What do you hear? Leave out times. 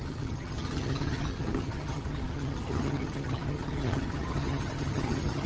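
Steady low rumble with the rustle of woven polypropylene sacks as they are lifted and turned over.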